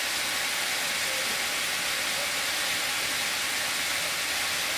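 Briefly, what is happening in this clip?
Steady running noise of a sawmill production line, band saws and roller conveyors together, a continuous hiss with a faint low hum beneath.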